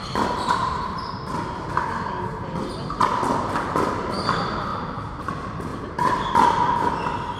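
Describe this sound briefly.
Pickleball rally: paddles striking the plastic ball in a quick exchange, about ten sharp pops at uneven intervals, each echoing briefly in a large hall.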